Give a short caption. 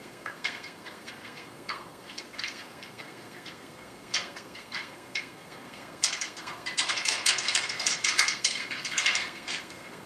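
Scattered metallic clicks and knocks of bolts and hand tools as a sheet-metal lathe chip tray is fastened to its brackets.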